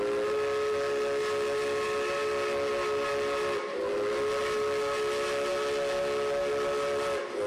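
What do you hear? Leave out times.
Heisler geared steam locomotive No. 6's L&N three-chime steam whistle blowing.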